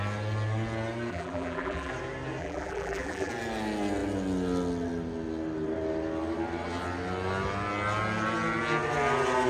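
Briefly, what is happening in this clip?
MotoGP race motorcycles' four-cylinder engines revving up and down through the gears, several bikes overlapping, their pitch sweeping repeatedly as they accelerate and brake.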